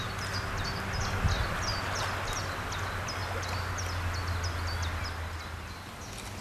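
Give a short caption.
Outdoor waterside ambience.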